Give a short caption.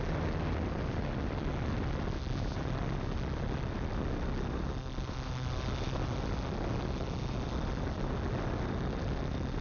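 Yuneec Typhoon G quadcopter's electric motors and propellers buzzing in flight, picked up by the GoPro it carries: a steady low hum with small shifts in pitch.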